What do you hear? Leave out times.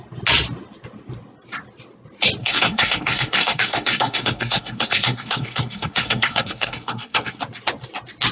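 Deck of oracle cards being shuffled by hand.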